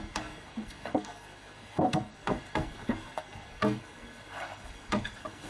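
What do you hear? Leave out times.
Hollow green bamboo poles knocking and clattering against one another as they are handled and laid out on the ground: many irregular knocks, each with a short hollow ring.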